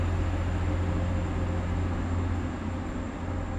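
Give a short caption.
Class 185 diesel multiple unit's Cummins engines running under power as it pulls away, a steady low drone that gradually fades as the train draws off.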